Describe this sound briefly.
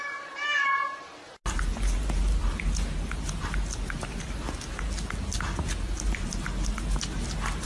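Domestic cat meowing.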